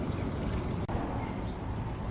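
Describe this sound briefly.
Swimming pool water running and trickling steadily.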